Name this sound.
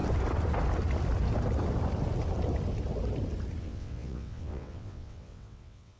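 thunderstorm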